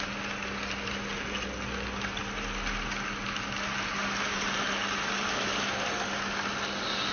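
Märklin model train rolling past on metal M-Track: the coaches run with a steady hum and light clicking over the rails. The running noise grows louder as the model DB class 220 diesel locomotive comes by near the end.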